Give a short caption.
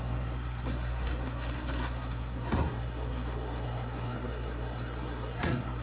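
Steady low hum with three sharp clacks.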